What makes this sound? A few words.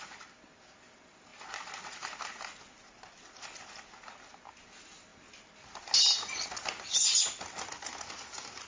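lory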